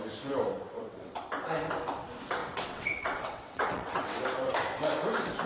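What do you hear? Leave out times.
Table tennis balls clicking off bats and table tops in quick rallies, many sharp hits, with voices talking in the background.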